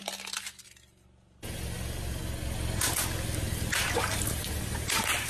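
Water balloons bursting under a slowly rolling car tyre, several sharp pops with splashing water, over the car's low steady running. Near the start, a few clicks as a plastic toy is crushed under the tyre.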